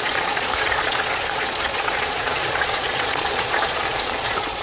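Whole baked chicken deep-frying in hot oil in a large pot: steady sizzling and bubbling dotted with many small crackling pops.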